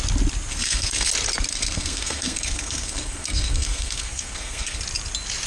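A climber's movement on granite: scattered light clicks and scuffs of hands, shoes and climbing gear against the rock, with a low gusty rumble of wind on the helmet-mounted camera's microphone.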